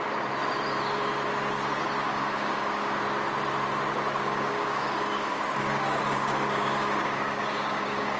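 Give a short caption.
Steady drone of an idling engine, its low hum holding level throughout, with no steam-exhaust chuffing.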